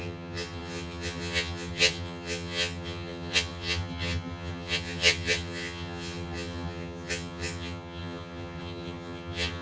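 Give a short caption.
Plastic 3x3 Rubik's cube being turned fast in the hands: irregular clicking and clacking of the layers snapping round, in quick flurries.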